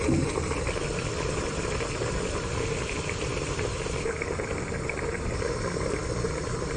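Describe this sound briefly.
Ribs boiling in a pot of water: a steady bubbling hiss.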